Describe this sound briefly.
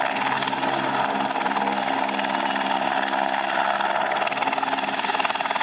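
Aerospatiale AS 355 N Twin Star helicopter flying low after takeoff: its twin turboshaft engines and rotor running steadily, with a thin high turbine whine over the rotor noise.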